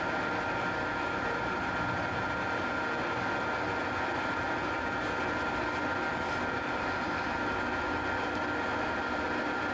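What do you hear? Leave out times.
Engine lathe running steadily while single-point cutting a 1.5 mm pitch thread along a shaft: an even machine hum with a constant high whine from the gearing.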